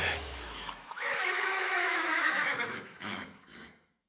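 A loud, shrill cry that falls slowly in pitch for about two seconds, followed by a shorter burst, then the sound cuts off suddenly.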